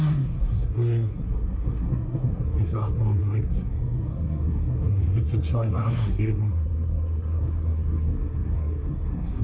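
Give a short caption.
Steady low rumble of a Mitsubishi car's engine and tyres heard from inside the cabin while driving at moderate speed.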